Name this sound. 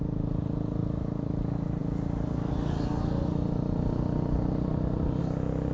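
motorcycle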